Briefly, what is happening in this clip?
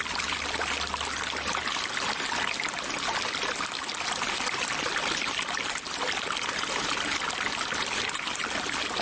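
Pond water trickling and pouring steadily, an unbroken splashing flow.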